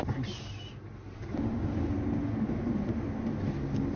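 Car engine and road noise heard from inside the cabin while driving slowly, with a short click near the start; the engine's low hum gets louder about one and a half seconds in.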